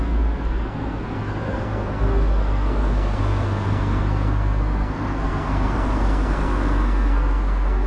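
A car driving past on a narrow street: a low engine-and-tyre rumble that grows louder about two and a half seconds in and stays up until near the end.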